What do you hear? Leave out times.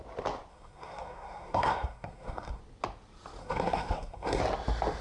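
Stiff clear-plastic blister packaging being handled and opened: crinkling and crackling plastic with sharp clicks and snaps.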